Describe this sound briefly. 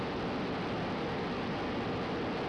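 Tunnel car wash running: spinning foam brushes and water spray beating on the equipment and a passing car.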